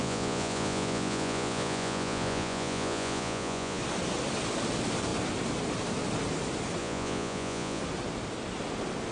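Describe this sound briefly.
Sea waves breaking and washing over flat rock ledges, the surf swelling and easing in level, with wind on the microphone.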